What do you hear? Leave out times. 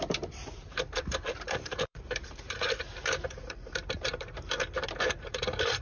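Socket ratchet clicking and metal tools clinking in irregular bursts as the throttle body's mounting bolts are worked loose.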